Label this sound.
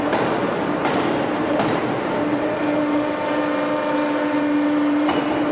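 forging hammer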